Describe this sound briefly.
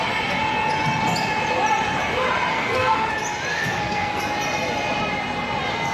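Indoor gym sound during a basketball game: a basketball bouncing on the hardwood, short squeaks, and a crowd of spectators talking and calling out.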